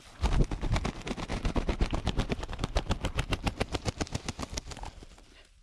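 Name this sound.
dog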